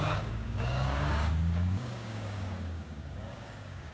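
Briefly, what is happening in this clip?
Land Rover Discovery Td5's 2.5-litre five-cylinder turbodiesel revving up and falling back several times under off-road load.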